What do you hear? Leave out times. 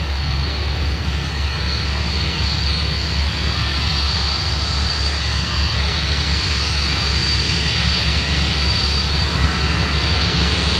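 The four ALF 502 turbofan engines of a British Aerospace BAe 146-200 whine at low taxiing power over a low rumble, with several high steady tones. The sound grows steadily louder as the airliner turns and comes closer.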